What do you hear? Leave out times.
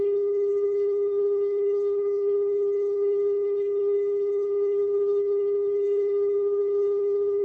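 Steady 420 Hz television test tone, the single unchanging pitch that accompanies the color bars at a station's sign-off, with faint overtones.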